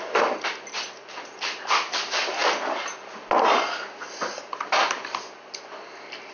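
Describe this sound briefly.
Forks clinking and scraping against bowls during eating, in many scattered sharp clatters, with short bits of voice between them.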